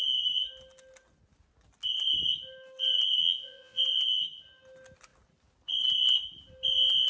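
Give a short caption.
Siemens ZNS fire alarm horn strobes sounding the temporal-three evacuation pattern: three short high beeps, a pause, and again, repeating steadily.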